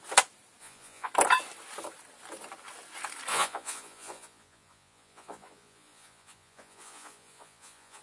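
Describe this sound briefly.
Irregular clicks, taps and short rustling sounds of hands handling metal parts while fitting the bolts of a clutch pressure plate.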